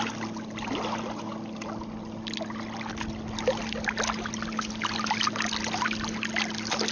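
Shallow water lapping and trickling among rocks at the lake's edge, with many small splashes and drips, over a steady low hum.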